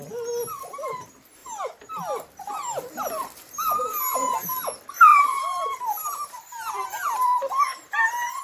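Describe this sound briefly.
A litter of seven-week-old Australian Labradoodle puppies whining and yipping together in many short, overlapping high-pitched cries.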